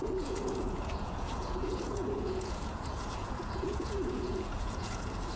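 A pigeon cooing, a low phrase repeated about every two seconds.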